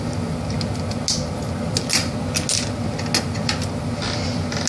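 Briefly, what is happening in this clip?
Plastic Lego bricks and wheels clicking as they are handled and snapped together.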